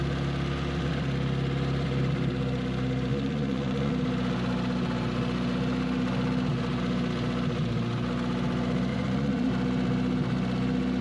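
Car engine idling steadily under the open bonnet. The uploader says you can hear that this engine will not last much longer.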